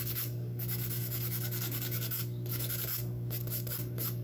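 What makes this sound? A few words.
nail file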